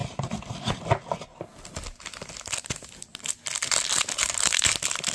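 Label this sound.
card pack wrapper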